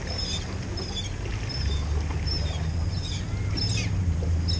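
Birds chirping in short, high, falling calls, about one or two a second, over a low steady rumble.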